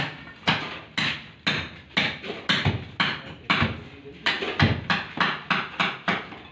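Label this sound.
hammer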